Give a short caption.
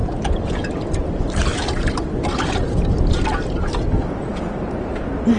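Water splashing and pouring as a cooking pot is rinsed out, with short knocks and clatters against the pot.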